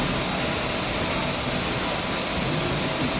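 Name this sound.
injection moulding machine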